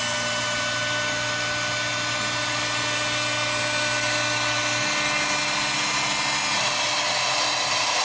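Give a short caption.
High-speed router spindle on a CNC wood lathe, running steadily while it mills a spiral groove into a turned wooden baluster: a continuous whine over cutting noise.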